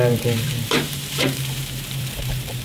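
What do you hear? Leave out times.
Metal spatula scraping and knocking against a metal wok as egg fried rice is stir-fried, with a light sizzle underneath. The scrapes and knocks come at an irregular pace throughout.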